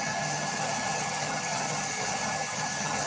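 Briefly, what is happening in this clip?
Homemade used-oil burner stove with its blower fan running, a steady rushing hum of forced air and flame with a faint steady whine.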